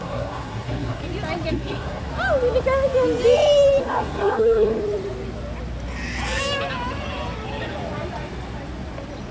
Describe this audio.
Soundscapes > Urban
Camp John Hay - General Ambience
This audio recording is included in the Camp John Hay Sounds Collection for the General Ambience Series pack. This recording, which immerses listeners in an authentic and richly textured soundscape, was done at Camp John Hay, a historic, pine-forested former U.S. Military Base in Baguio, Philippines, which has now been converted into a popular mixed-use tourist destination. The recording was made with a cellphone and it caught all the elements of nature and humans present at the site, such as the gentle rustling of pine needles swaying with the wind, birds calling from afar, visitors walking on gravel pathways, conversations being discreetly carried out, leaves flapping from time to time, and the quiet atmosphere of a high-up forested environment. These recordings create a very lifelike atmosphere that is very wide in usage from teaching to artistic work, and even in the background to just relaxing.
ambience, atmospheric, audio, background, cinematic, design, destination, environment, environmental, forest, game, location, mixed-use, mobile, natural, nature, pine, quiet, recording, scenic, site, sound, sounds, tourist, trees